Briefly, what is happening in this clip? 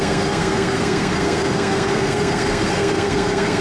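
Steady roar of a Boeing 787-8's jet engines and airflow heard inside the cabin as the airliner climbs after takeoff.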